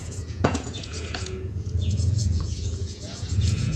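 Toothbrush scrubbing teeth in short, repeated scratchy strokes, over a low hum. A sharp click comes about two-thirds of a second in.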